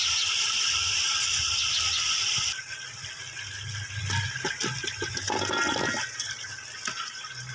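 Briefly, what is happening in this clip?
Water poured into a hot metal cooking pot of frying masala, a steady rushing hiss, with a metal slotted spoon clinking and scraping against the pot.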